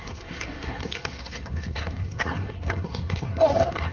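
A dog eating soft, wet food from a plastic bowl: irregular chewing, smacking and lapping clicks. A short high-pitched sound about three and a half seconds in.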